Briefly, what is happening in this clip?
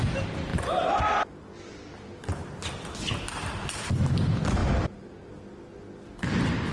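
Table tennis rally: the ball clicking off rackets and table.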